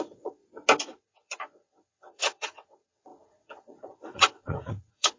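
A wrench clicking and clanking on a bolt as an A-arm guard bracket bolt is tightened from below, in irregular short metallic clicks.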